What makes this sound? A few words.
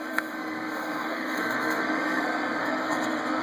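computer fan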